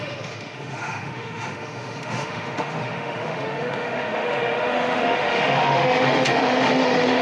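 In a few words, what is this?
motor tricycle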